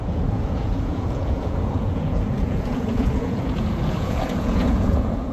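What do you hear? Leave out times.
Wind buffeting the microphone.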